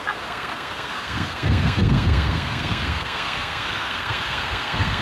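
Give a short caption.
Steady surf and wind on an open beach.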